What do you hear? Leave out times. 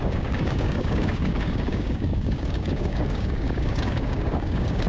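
Wind buffeting the handlebar camera's microphone as a mountain bike rolls fast down a dirt trail, its tyres crackling through dry fallen leaves and the bike rattling over the ground.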